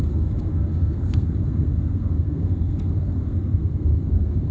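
Steady low rumble of a moving car heard from inside the cabin: road and engine noise, with a few faint ticks.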